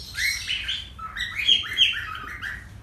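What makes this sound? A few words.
cockatiel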